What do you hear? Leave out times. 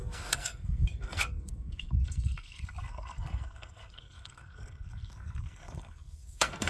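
Coffee poured from a stainless-steel French press into an insulated camp mug, after a run of sharp metallic clinks and knocks as the press and mug are handled.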